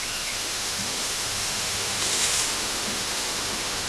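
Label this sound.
water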